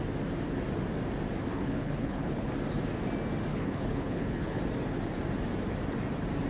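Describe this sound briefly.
Steady low rumble of ambient noise in a large train-station hall, with no distinct events standing out.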